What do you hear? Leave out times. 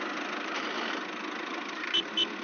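Small battery-powered electric motor and plastic gearing of a homemade miniature model running steadily.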